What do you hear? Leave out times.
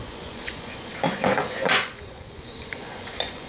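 White ceramic dishes clinking against each other and the table as a bowl is set down.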